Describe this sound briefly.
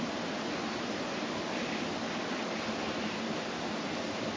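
Steady hiss of background noise.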